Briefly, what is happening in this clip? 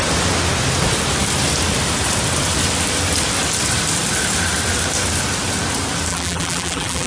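Water spraying and spinning wash brushes working in an express car wash tunnel: a steady rushing hiss with scattered patters of drops and a low hum underneath.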